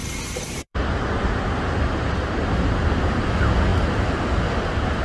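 Steady hiss of heavy rain that cuts off abruptly just under a second in, followed by storm wind rumbling steadily on the microphone over the wash of heavy surf breaking.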